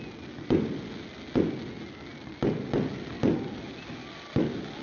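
Aerial fireworks shells bursting: about six sharp bangs over five seconds, irregularly spaced, each trailing off in a rolling echo.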